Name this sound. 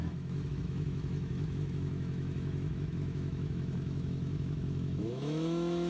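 motorcycle exhaust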